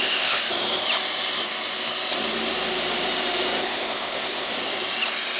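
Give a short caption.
Cordless drill boring pocket holes into a plywood panel through a pocket-hole jig, over the steady running of a dust extractor drawing through a hose on the jig.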